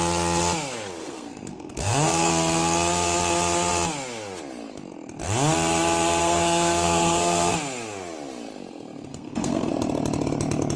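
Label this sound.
chainsaw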